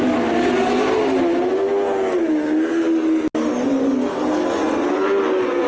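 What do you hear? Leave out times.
Moto2 racing motorcycles' Honda 600 cc inline-four engines running on track, their revs rising and falling.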